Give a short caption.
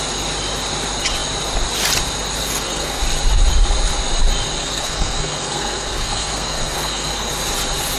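A pause in a recorded talk. A steady high-pitched whine runs throughout.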